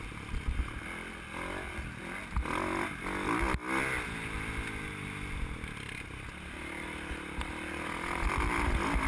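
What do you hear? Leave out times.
Dirt bike engine revving up and down over and over as it is ridden along a rough dirt trail, with sharp knocks and rattles from the bike going over bumps.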